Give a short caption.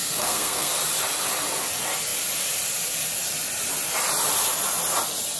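Compressed-air spray gun spraying a fine mist of paint thinner over an engine block: a steady hiss of escaping air that swells a little now and then.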